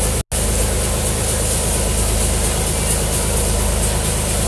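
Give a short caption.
Boat engine running steadily at cruising speed, with the rush of the churning wake.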